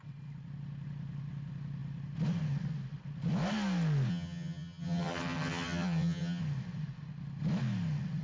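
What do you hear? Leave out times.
Yamaha MT-10's crossplane inline-four idling and revved in repeated short throttle blips, each falling back to idle, through Dominator aftermarket exhausts.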